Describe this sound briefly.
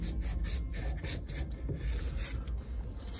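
Sandpaper rubbed by hand on a painted metal part of the gearbox shift linkage, taking off the paint so a pin will fit its hole. Uneven rubbing and scraping strokes with occasional sharp clicks.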